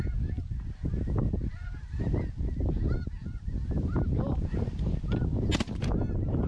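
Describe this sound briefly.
Flocks of snow geese calling overhead, many short high honks overlapping, over a heavy rumble of wind on the microphone.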